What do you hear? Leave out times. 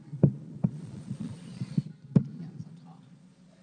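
Scattered low thumps and knocks on a live podium microphone as it is handled, over a steady low hum from the public-address system.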